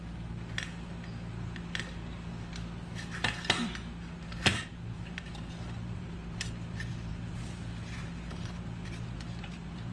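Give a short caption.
Scattered small clicks and light metallic rattles of wires and terminals being handled and fitted at a sheet-metal air-conditioner control-box bracket.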